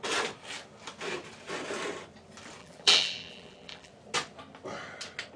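Handling noise: scrapes and knocks of objects being moved about, with one sharp metallic clink about three seconds in that rings briefly.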